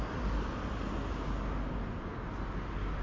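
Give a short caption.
Steady city street traffic noise: cars on the road alongside, an even, unbroken hum with no single event standing out.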